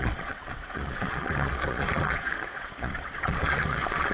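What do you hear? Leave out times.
Whitewater rapids rushing and splashing against a canoe's hull, with wind buffeting the microphone and irregular low thumps.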